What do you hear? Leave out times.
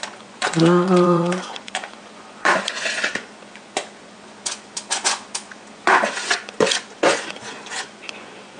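Metal kitchen tongs clicking and clinking against a foil-lined baking tray as marinated chicken wings are laid out, in irregular short taps.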